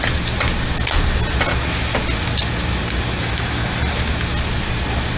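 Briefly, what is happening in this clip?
Trading cards handled by hand: soft clicks and slides as cards are flipped and tapped onto a stack.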